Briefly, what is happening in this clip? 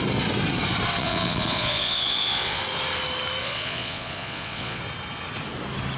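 Giant-scale electric RC biplane flying past.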